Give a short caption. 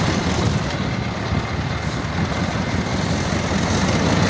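Heavy diesel earthmoving machinery running steadily under work.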